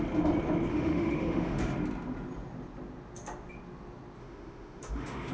Sound effects > Other mechanisms, engines, machines
Old elevator door opens and closes twice.
The door of and old 80´s Otis elevator opens and closes twice.
door, opening, elevator, closing